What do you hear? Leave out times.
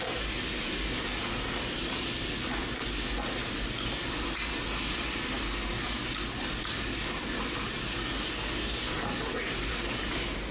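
Close-miked chewing and crunching of a crisp pan-fried stuffed flatbread dipped in chili sauce: a steady crackly noise with sharper crunches now and then.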